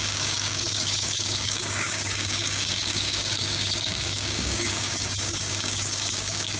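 Chapli kebab patties sizzling steadily in shallow oil on a flat griddle, a bright, even frying hiss, with a slotted spatula now and then scraping and pushing at them.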